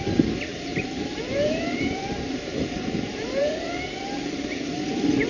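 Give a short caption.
A chorus of short rising calls from animals in the surrounding vegetation, repeated over and over and overlapping, over a faint low rumble from an approaching Siemens Desiro diesel railcar.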